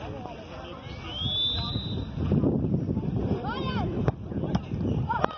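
Children's high voices shouting and calling out across a football pitch, over a steady rumble of wind on the microphone. A few sharp knocks come in the second half.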